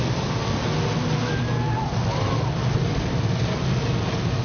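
Engines of many demolition derby cars running and revving together, a loud, steady din of mixed motors.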